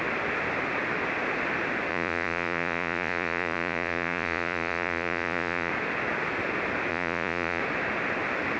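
Steady static hiss from a ham radio receiver on the 40-metre band, single sideband, with no station transmitting. The hiss is even throughout and dull-sounding, with nothing above the voice range.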